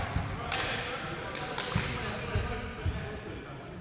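Indistinct players' voices and several sharp ball thumps, echoing around a sports hall.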